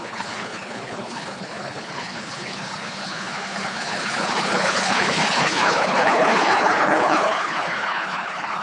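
A passing motor vehicle: steady engine and road noise that swells to its loudest about six to seven seconds in and then eases off.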